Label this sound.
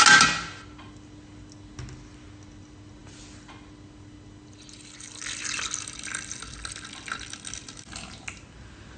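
soybeans pouring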